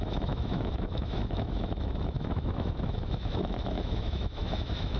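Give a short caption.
A Jeep driving through thick grass while its homemade grass cutter thrashes the grass and throws it up beside the vehicle. It is a loud, steady rush of engine and wind buffeting the microphone, with a scatter of small ticks from flying debris.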